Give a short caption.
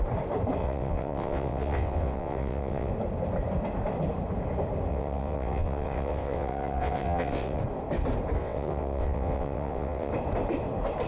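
Wheels of an Indian Railways passenger coach running on the rails, heard from the open coach door: a steady rumble with clickety-clack over rail joints and points.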